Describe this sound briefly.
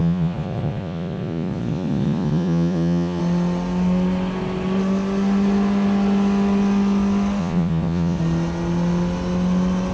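Kawasaki Z900's inline-four engine through an Ixil SX1 full exhaust system, riding through corners: the revs climb and fall again and again, with a few sudden drops in pitch as it shifts gear.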